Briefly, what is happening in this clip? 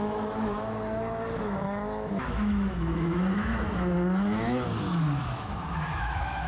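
Drift car engine held high in the revs as the car slides through a corner, its pitch wavering.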